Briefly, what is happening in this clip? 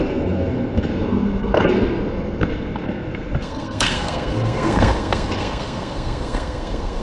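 Inline skate wheels rolling and striding on a rink floor with a low, uneven rumble. Sharp clacks and knocks from hockey sticks and the puck, some against the boards.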